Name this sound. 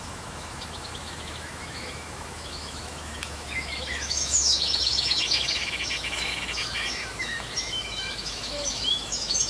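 songbird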